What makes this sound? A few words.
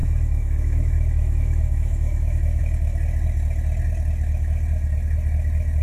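truck engine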